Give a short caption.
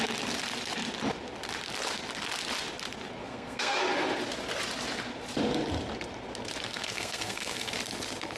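Factory handling noise: irregular rustling and crackling with a few sharp knocks, as a plastic bag of seasoning powder is emptied into a steel hopper.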